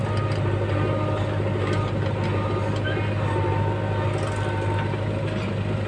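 JCB 3DX backhoe loader's diesel engine running steadily with a low drone as the backhoe digs soil and swings it over to the trolley.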